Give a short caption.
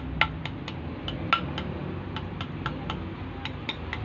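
Light tapping and clicking of hands and tools working the coils of a rewound washing machine motor stator.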